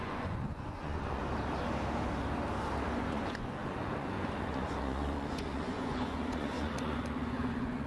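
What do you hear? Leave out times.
Road traffic going by.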